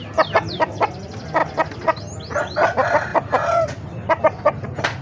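Caged roosters clucking and crowing, with many short sharp calls and a fuller crow about two and a half seconds in. The roosters are fighting cocks (ayam jago aduan).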